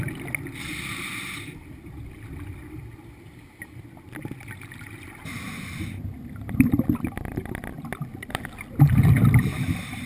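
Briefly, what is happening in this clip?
A scuba diver breathing through a regulator underwater.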